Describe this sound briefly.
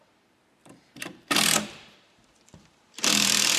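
Cordless drill running in short bursts as it drives screws out of a plywood crate's side panels.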